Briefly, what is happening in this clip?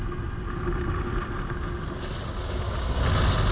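Wind rushing over the camera microphone with the running engine and road noise of a Yamaha MT-07 parallel-twin motorcycle under way.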